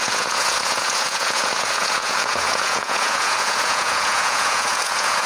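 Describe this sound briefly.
Stir-fry in hot oil in a steel wok, crackling and sizzling loudly.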